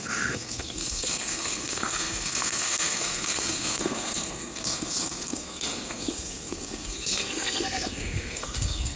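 Goat chewing and stripping willow twigs close up: irregular crunches and sharp snaps of twigs, with leaves rustling.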